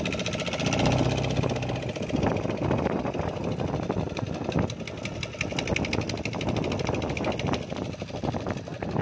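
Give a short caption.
Boat engine running with a fast, even knocking rhythm, under wind and water noise.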